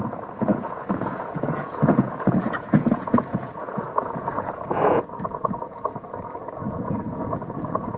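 Hoofbeats of a ridden mare loping over grass and loose dirt: irregular dull thuds. There is a brief louder rush of noise about four and a half seconds in.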